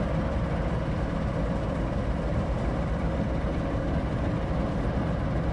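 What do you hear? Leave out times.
British Rail Class 08 shunter's English Electric six-cylinder diesel engine idling steadily.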